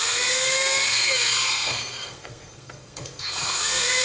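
Cordless power drill with a socket backing out a long housing screw from a trolling motor's lower unit. The drill whirs up, runs for about a second and a half and winds down, then after a click starts again about three seconds in.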